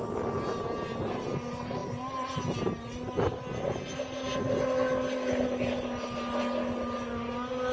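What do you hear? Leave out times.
Engine of an RC speedboat running at speed as it is run in, a steady high buzz that wavers slightly in pitch.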